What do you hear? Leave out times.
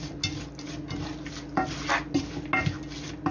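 A utensil stirring chopped celery, onions and carrots in a pot, with scattered clinks and scrapes against the pot.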